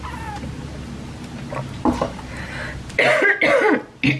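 A woman coughing and clearing her throat: a loud fit of coughs about three seconds in, and another short cough near the end.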